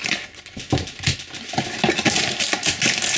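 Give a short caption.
Foil wrapper of a Match Attax trading-card pack crinkling and tearing as it is handled and opened by hand, in irregular bursts of crackle.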